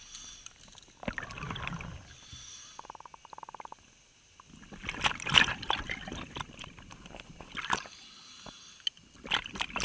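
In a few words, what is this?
air bubbles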